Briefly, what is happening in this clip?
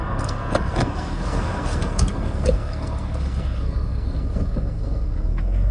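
Backpack being handled and zipped, with rustling, fabric scrapes and sharp clicks, over the low hum of a car engine running.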